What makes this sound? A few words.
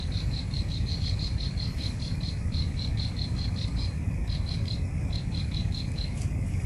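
insect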